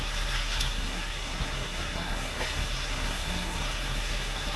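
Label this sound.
tractor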